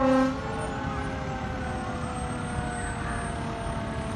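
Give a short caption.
Fire truck sirens wailing.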